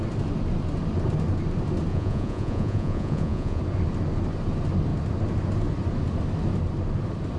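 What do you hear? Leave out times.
Steady low running noise of a Walt Disney World Mark VI monorail heard from inside the cabin as it travels along the beam: its rubber tyres on the concrete beam and its drive motors make an even drone with no break.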